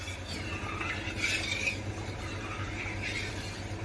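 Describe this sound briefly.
Steady low rumble.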